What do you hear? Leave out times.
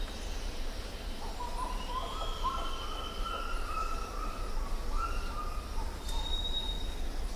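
Several wild birds singing and calling.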